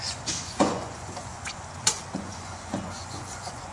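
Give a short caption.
Fillet knife slicing along amberjack fillets and scraping the cutting board: scattered short scrapes and knocks over a steady low rumble.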